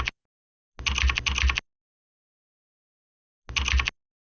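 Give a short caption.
Computer keyboard typing: five short runs of quick key clicks, separated by pauses of total silence.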